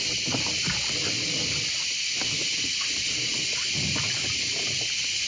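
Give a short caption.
A steady high-pitched hiss of a jungle insect chorus, with the soft rustle of a gill net and a few knocks as a fish is worked free of the mesh against the side of a small boat.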